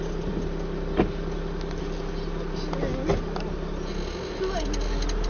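Safari vehicle's engine idling steadily, heard from inside the cabin, with two sharp clicks a couple of seconds apart; the engine gets louder about four and a half seconds in.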